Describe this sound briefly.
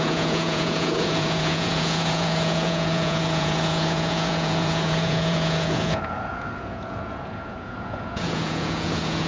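SunJoe SPX-9009-PRO electric pressure washer rinsing a car: a loud hiss of the water jet striking the bodywork over the steady hum of the motor and pump.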